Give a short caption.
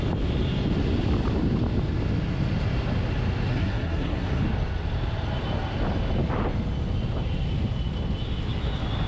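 Motorcycle riding along a road in traffic: the steady rumble of the TVS Apache RTR 160 4V's engine and wind noise.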